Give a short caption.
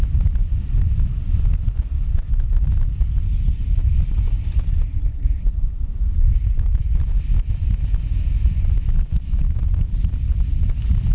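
Storm-force wind buffeting an action camera's microphone as a loud, continuous low rumble.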